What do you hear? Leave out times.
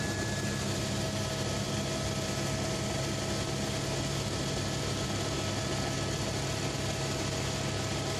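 Helicopter engine and rotor noise heard from inside the cabin in level flight: loud and steady, with a low drone and a thin high whine over it.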